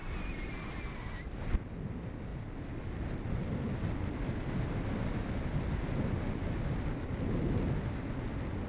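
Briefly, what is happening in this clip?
Airflow rushing over the onboard camera microphone of a ParkZone Radian glider in flight.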